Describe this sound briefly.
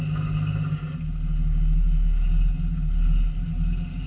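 Off-road vehicle's engine running steadily at a low rock-crawling speed, with scattered knocks and crunches as the tyres climb over rock ledges.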